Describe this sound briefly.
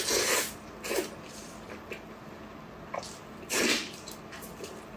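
Close-up mukbang eating sounds: wet sucking, slurping and lip smacking on saucy lamb ribs, with bites and tearing of meat off the bone, coming as irregular short sharp bursts with several louder slurps among them.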